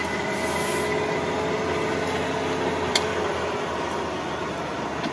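1996 Ford F-150 pickup's engine running as the truck drives slowly, heard from inside the cab with road noise; the engine note rises a little and then eases off. A brief click about three seconds in.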